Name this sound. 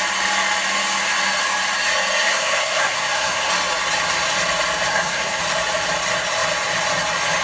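reciprocating saw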